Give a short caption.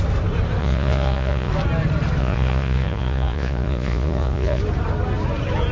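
Busy outdoor fair din: a steady low rumble of vehicle engines under crowd chatter.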